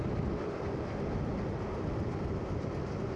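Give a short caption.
Heavy goods trucks driving past on a highway.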